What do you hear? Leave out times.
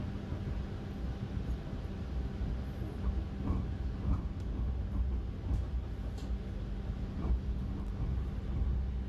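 TTC streetcar running along its track: a steady low rumble with a constant hum over it and scattered clicks from the rails.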